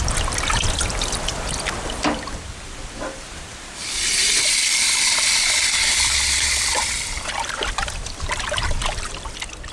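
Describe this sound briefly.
Water splashing as raw chicken pieces are rubbed and rinsed by hand in a pot.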